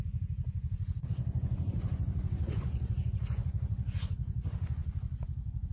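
Snowmobile engine running with a steady, fast pulsing beat, growing slightly louder about a second in as the machine moves along the trail. A few brief scrapes sound over it.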